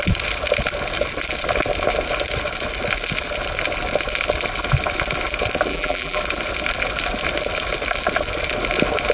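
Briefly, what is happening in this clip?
Underwater reef ambience heard through a camera housing: a steady hiss scattered with many irregular sharp clicks and crackles.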